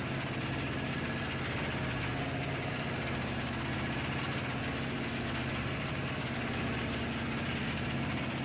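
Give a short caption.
Small wooden motorboat's engine running steadily under way, a loud low drone with a constant hum, mixed with the rush of water and wind against the hull.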